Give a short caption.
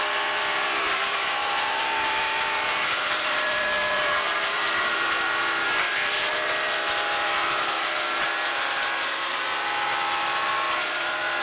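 Wood thickness planer running under load, its cutterhead whining steadily as a timber beam is fed through and planed.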